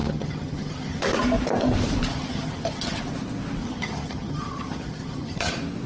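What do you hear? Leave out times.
Scattered sharp knocks and clicks from a staged fight with prop swords on a carpeted floor.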